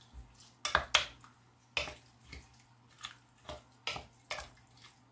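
Wooden spoon stirring a wet chopped-vegetable and tomato-juice mixture in a glass bowl: a dozen or so irregular light knocks and scrapes of the spoon against the glass.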